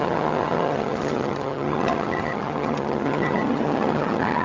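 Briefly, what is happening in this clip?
Toyota GT86's flat-four engine heard from inside the cabin, revving hard under full load on track.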